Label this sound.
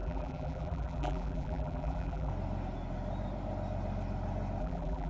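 bulldozer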